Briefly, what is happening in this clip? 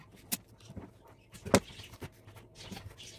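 Folded magazine-paper strips being handled and pressed into a weave on a wooden tabletop: soft paper rustling broken by about six sharp clicks and taps.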